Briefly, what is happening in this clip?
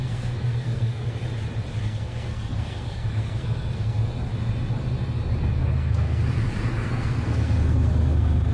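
Car running, heard from inside the cabin.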